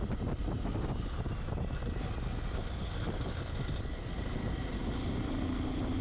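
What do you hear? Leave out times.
Bajaj Pulsar 180's single-cylinder engine running steadily while the motorcycle is ridden, with wind rushing over the microphone.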